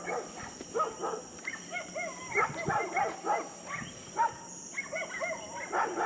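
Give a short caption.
Dogs barking again and again, several at different pitches overlapping, over a steady high-pitched insect chorus.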